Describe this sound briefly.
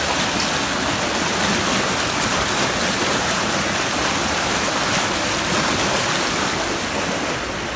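Muddy floodwater flowing fast and churning over a flooded street.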